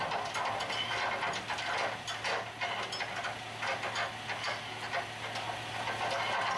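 Irregular knocks and clanks of steel parts as a tow truck's underlift fork is worked into place under a coach's front axle, over the steady hum of an idling engine.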